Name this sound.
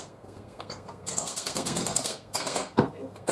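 power drill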